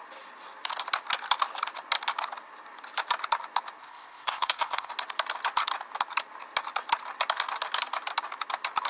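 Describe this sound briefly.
Typing on a computer keyboard: fast, irregular key clicks in runs with a few short pauses.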